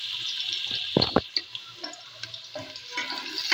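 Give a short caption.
Chopped onions sizzling in hot oil in a steel pot, loudest just after they go in and easing off slowly, with a wooden spoon scraping and knocking as they are stirred.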